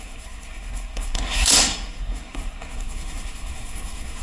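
Coloured pencil scratching back and forth on textured drawing paper under medium-to-hard pressure, burnishing a patch of dark green to flatten the paper's tooth. A short, louder noise comes about one and a half seconds in.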